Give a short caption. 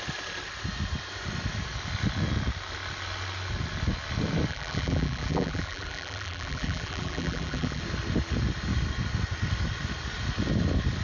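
Chainsaw running steadily up in the tree.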